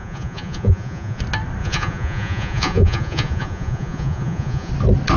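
Needle-nose pliers clicking and knocking against a Ford Fusion's rear brake caliper piston as the piston is turned clockwise to screw it back into the caliper: a handful of short, scattered clicks and knocks.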